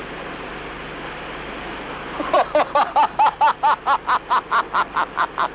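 A man laughing hard and long: a rapid run of short "ha" bursts, about four or five a second. It starts about two and a half seconds in and slowly weakens. Under it lies a steady rushing noise.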